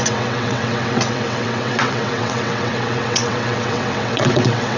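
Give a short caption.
Scattered light clicks and clinks of small metal parts and tools being handled on a workbench, over a steady low hum.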